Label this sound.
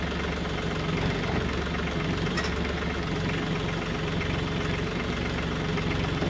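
tractor engine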